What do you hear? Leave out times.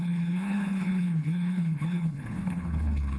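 Two-stroke petrol engine of an HPI Baja 5SC 1/5-scale RC truck, heard from on board and run hard: it revs up and down over and over as the throttle is worked. Bursts of low rumble come and go several times.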